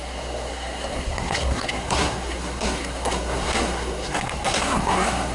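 A series of irregular knocks and clicks, the loudest a little past one and a half and two and a half seconds in, like a door and its frame being handled.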